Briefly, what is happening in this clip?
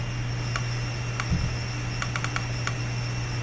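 Computer keyboard typing and mouse clicks in short, irregular bursts, faint, over a steady low hum.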